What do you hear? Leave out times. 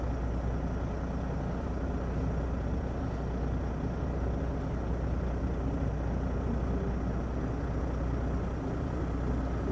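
Heavy lorry's diesel engine idling steadily, heard from inside the cab.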